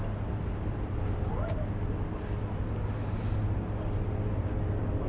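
Steady low hum and rumble of outdoor background noise, with a short hiss about three and a half seconds in.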